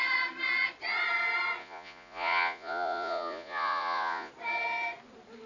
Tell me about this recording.
…all get up for the anthems… first the Zimbabwe national anthem… then, what I gather, might be a special anthem of the BaTonga… …we are witnessing an award ceremony at Damba Primary School, a village in the bushland near Manjolo… the village and guest are gathered under the largest tree in the school ground…